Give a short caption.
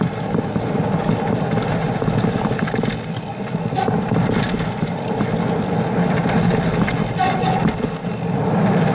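Mountain bike descending a loose gravel trail, heard from a camera mounted on the bike: tyres crunching over stones and the bike rattling and knocking over bumps in a constant, uneven clatter.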